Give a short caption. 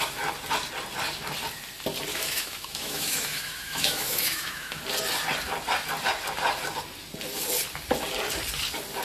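Wooden spoon stirring and scraping thick, thickening moong dal halwa in a nonstick pan: wet squelching of the paste, with irregular knocks of the spoon against the pan.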